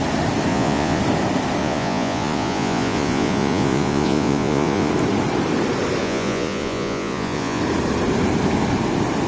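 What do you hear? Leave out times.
Surf breaking on a sandy beach: a steady wash of waves that swells and eases.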